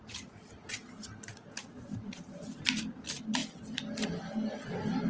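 Tarot cards being shuffled by hand, a packet lifted from the deck and dropped back again and again: a run of short card slaps and flicks, about two or three a second.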